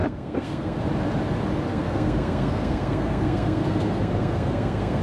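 Steady cab noise of a Fiat Ducato-based motorhome cruising at motorway speed: tyre roar, engine drone and wind, with the air conditioning running.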